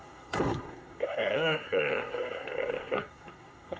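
A short, sharp throaty burst about half a second in, then a drawn-out, pitched vocal sound from a man's throat lasting about two seconds.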